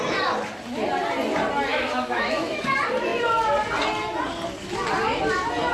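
Many children's and adults' voices chattering over one another in a busy classroom, with no one voice standing out.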